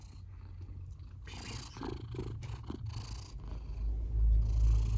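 Domestic cat purring close up, the purr growing louder about four seconds in.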